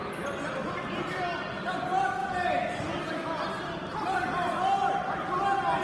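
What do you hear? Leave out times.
Indistinct voices of coaches and spectators calling out in a large gymnasium hall during a wrestling bout.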